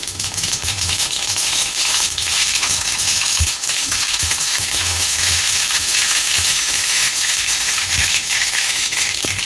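Hot oil sizzling and crackling steadily in an iron kadai, heating for deep-frying vadas. A low hum runs underneath, and there are a couple of soft thumps.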